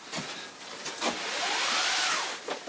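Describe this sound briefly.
Heavy sand-filled gunny sack dragged across carpet on a resistance band.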